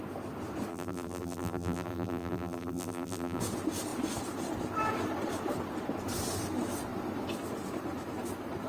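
Felt-tip marker rubbing back and forth on paper as an area is coloured in, in many short strokes.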